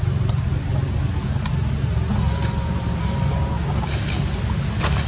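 Steady high-pitched drone of insects over a constant low rumble, with a few faint clicks.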